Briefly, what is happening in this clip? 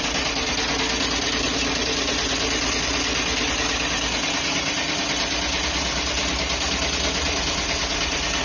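Volkswagen Passat 2.0 TDI diesel engine running, heard from beneath the car at the gearbox.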